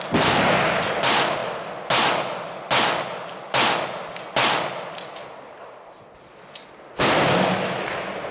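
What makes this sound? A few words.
pistol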